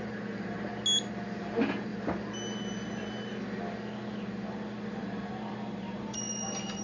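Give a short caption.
Dental LED curing light beeping its timed curing cycle while it sets the bonding cement under a Maryland bridge.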